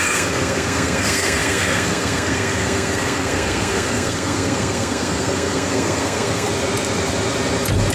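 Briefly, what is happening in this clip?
Steady mechanical hum and hiss, like a fan or appliance running.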